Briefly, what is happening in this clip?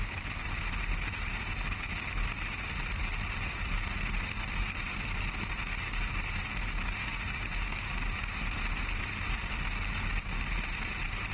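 Steady wind rush and low rumble of tyre and road noise from a car driving at cruising speed, picked up by a camera mounted on the outside of the car beside the side mirror.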